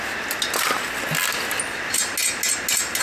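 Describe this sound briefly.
Hand ratchet and metal tools working the bolts on a turbocharger: scattered sharp metal clicks and clinks.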